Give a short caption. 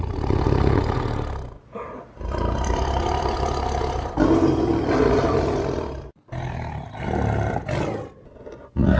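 Tiger roaring and growling.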